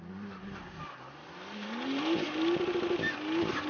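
BMW E36 drifting in circles with its rear tyres spinning and squealing. The engine note dips, then climbs steadily from about a second in and holds high, wavering near the top, until it cuts off abruptly at the end.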